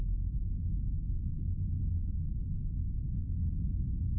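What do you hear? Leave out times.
Steady low rumble of a van driving, heard from inside the cab: engine, tyre and wind noise at an even level.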